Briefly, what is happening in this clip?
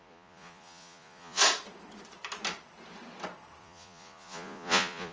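Plywood drawer box running in and out on metal drawer slides, over and over: about eight noisy sliding strokes.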